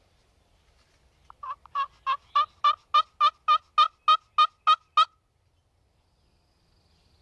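A run of about a dozen turkey yelps, evenly spaced at roughly three a second, starting about one and a half seconds in and growing louder over the first few notes.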